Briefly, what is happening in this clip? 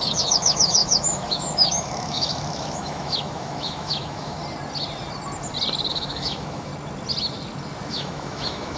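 British level crossing yodel alarm warbling in a fast repeating pattern while the barriers lower, with a few sharp clicks.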